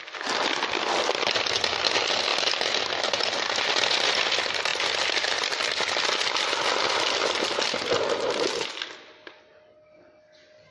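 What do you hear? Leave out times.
About 3 kg of hard lumpy bait poured from a plastic crate into a bait boat's hopper, the lumps rattling and clattering against the hopper and each other.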